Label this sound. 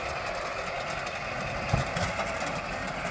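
shredder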